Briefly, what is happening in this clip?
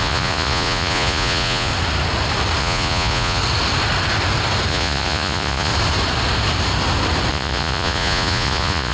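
RS-25 liquid-fuelled rocket engine firing on a ground test stand: a steady, unbroken roar.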